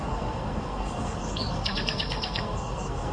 Hauptstraße, Berlin, Germany - Nightingale with heavy traffic
I'm surprised how close to the busy Hauptstrasse this Nightingale is prepared to live.